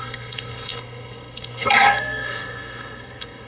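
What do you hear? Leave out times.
Small clicks and taps of tools being handled while soldering a battery lead on a slot machine's circuit board, over a steady low hum.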